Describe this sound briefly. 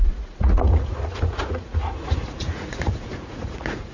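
Close rustling and irregular knocks.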